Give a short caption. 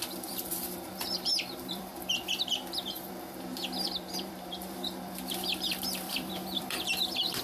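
Young chicks cheeping with many short, high chirps as they peck at feed in a plastic tray.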